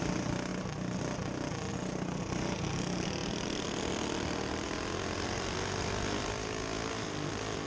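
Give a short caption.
Go-kart engines running at speed on a dirt track, their buzzing pitch rising and falling as they accelerate and lift.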